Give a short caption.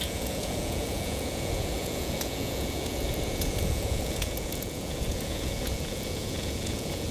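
Large open fire burning steadily: a continuous rushing noise with scattered crackles and snaps.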